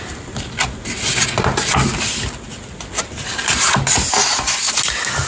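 Pages of a large colouring book being turned by hand: faint paper rustling and swishing, once about half a second in and again near the end.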